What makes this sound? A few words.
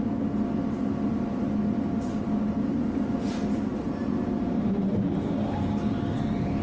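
tram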